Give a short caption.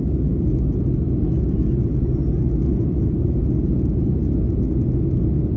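Steady, low cabin noise inside a Boeing 737-800 airliner: its CFM56 jet engines and the airflow heard through the fuselage, with a few steady low hums under the noise and no change in level.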